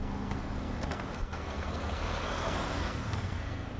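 A motor vehicle engine running with a steady low hum amid road traffic noise, which swells about halfway through before the hum fades near the end. A few light clicks come about a second in.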